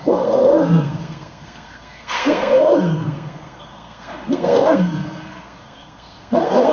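Lioness roaring in a bout: four long roars about two seconds apart, each falling in pitch.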